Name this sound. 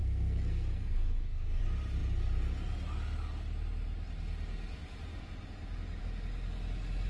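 truck engine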